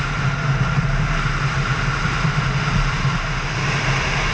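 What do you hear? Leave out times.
Motorcycle engine running under way, with wind rushing over the handlebar-mounted microphone. The sound is moderate at low speed.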